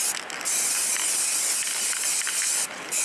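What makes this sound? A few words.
spray can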